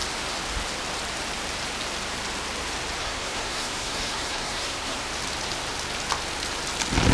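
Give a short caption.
Heavy tropical rain pouring down in a steady hiss.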